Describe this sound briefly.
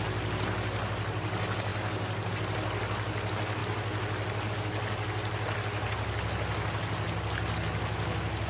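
Steady rushing water like a stream, over a low droning hum of sustained tones that throbs rapidly.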